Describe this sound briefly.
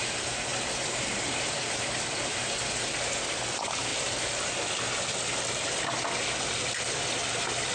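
Steady, even rushing noise.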